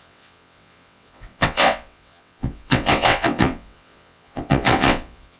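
Hammer tapping through a folded cloth on the roof of a pressed-steel toy truck cab, in four quick bunches of sharp knocks.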